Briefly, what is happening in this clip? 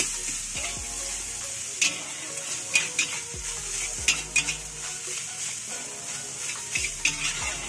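Metal spatula scraping and clanking irregularly against a large iron wok as fried rice is tossed, over a steady sizzle of the frying.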